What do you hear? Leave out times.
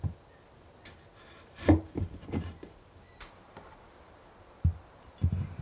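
Wooden shelf board and black metal shelf brackets being handled and set against a wall.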